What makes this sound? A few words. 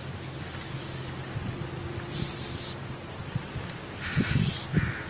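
spray can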